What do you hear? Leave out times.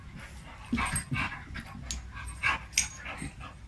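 A puppy and an adult dog play-fighting: short, irregular scuffling and small dog noises.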